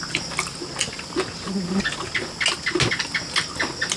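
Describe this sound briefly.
Several people eating fried chicken and rice with their hands.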